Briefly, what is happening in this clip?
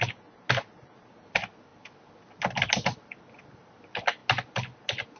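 Typing on a computer keyboard: quick runs of keystrokes in several short bursts.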